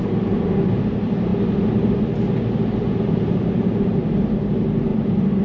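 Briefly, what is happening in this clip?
Steady road and tyre noise inside a moving car's cabin, with a constant low hum.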